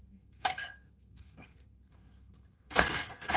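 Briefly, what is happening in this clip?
Loose sheet-metal parts from a stripped-down microwave clattering as they are handled and dropped together.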